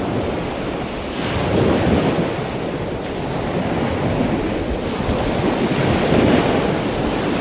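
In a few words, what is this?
ocean waves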